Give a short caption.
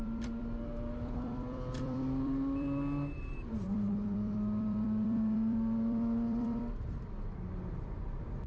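Mazda RX-8's 13B Renesis two-rotor rotary engine accelerating hard, heard from inside the cabin.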